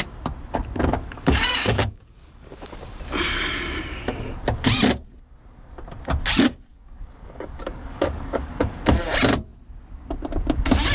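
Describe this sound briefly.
Cordless drill-driver running in short bursts, some with a whine, as it drives screws into the metal cover of a hybrid battery pack, with clicks and knocks between bursts.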